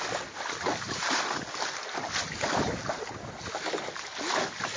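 Water splashing and lapping irregularly against the hull of a small sailing dinghy under way in choppy sea, with wind blowing on the microphone.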